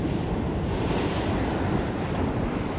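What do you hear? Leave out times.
Ocean surf breaking and washing over rocks, a steady rush, with wind buffeting the microphone.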